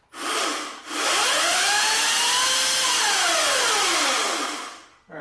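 Echo 58V battery-powered chainsaw running with no load: a short burst, then a run of about three and a half seconds in which the motor's whine rises in pitch and then falls away as it winds down.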